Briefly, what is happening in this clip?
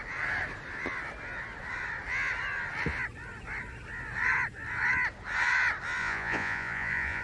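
A flock of crows cawing continuously, many calls overlapping into a steady din.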